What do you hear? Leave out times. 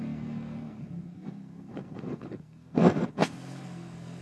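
ATV engine revving up and down as the quad drives through shallow water, its pitch rising and falling.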